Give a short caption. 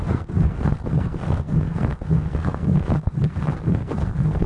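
Fingertips and nails scratching and rubbing fast and hard on a foam microphone windscreen right at the capsule: a dense, loud run of scrapes with a heavy low rumble.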